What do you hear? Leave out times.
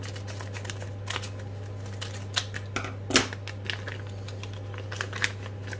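Plastic parts bag being cut open with scissors and handled: irregular crinkles, snips and clicks.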